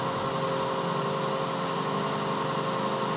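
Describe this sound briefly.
Steady hum with several constant tones over an even hiss, unchanging throughout.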